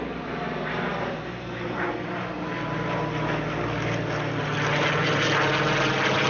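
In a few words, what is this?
aircraft engine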